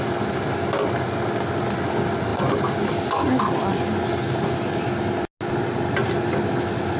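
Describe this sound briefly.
Yardlong beans and onion sizzling in a hot wok.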